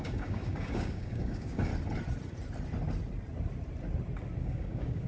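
A San Francisco cable car rolling along its rails to the turntable at the end of the line, with a few clanks over a steady low rumble.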